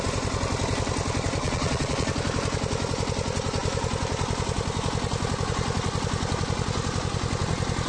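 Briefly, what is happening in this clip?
Two-wheel power tiller's single-cylinder diesel engine chugging steadily under load as the tiller levels a flooded paddy field, with a rapid, even knock.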